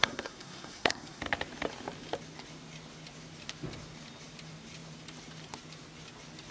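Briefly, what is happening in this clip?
1965 Hermle mantel clock's spring-wound mechanical movement ticking steadily.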